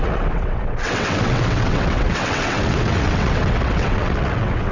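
Heavy machine gun mounted on a pickup technical firing long, continuous automatic bursts, the loud shots running together without a break.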